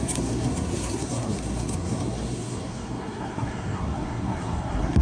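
Steady low vehicle rumble, with a faint wavering tone rising and falling in the second half and a single sharp thump near the end.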